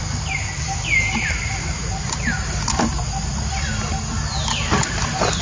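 Repeated short high animal chirps, each falling in pitch, with two longer falling calls near the end. A steady high insect drone runs underneath, and two sharp clicks come near the middle.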